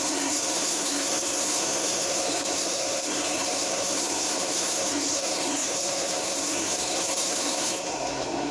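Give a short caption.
Compressed-air paint spray gun hissing steadily as car paint is sprayed, with a steady hum underneath.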